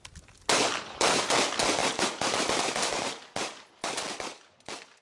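Rapid gunfire: many shots close together for about two and a half seconds, then a few separate shots near the end.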